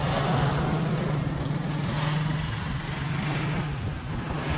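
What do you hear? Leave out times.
Street traffic heard from a moving bicycle: motorbike and car engines running and passing, with wind and road rumble on the microphone.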